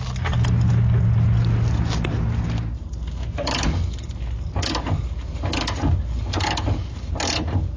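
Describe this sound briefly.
A hand ratchet clicks rapidly, over and over, on the rusted rear fuel tank strap bolt.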